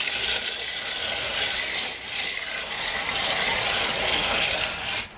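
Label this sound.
water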